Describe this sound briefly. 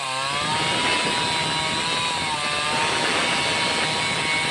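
Stihl two-stroke chainsaw ripping lengthwise along a log under load.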